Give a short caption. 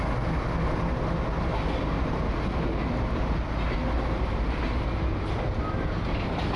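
Pakistan Railways GEU-40 diesel-electric locomotive running through under power at the head of a long freight train.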